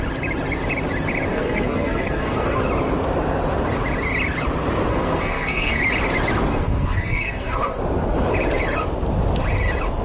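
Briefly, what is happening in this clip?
Surf breaking on the beach and wind buffeting the microphone, with the whir of a spinning reel being cranked in short spells.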